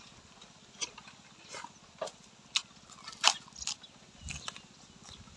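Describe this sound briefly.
Close-up eating sounds.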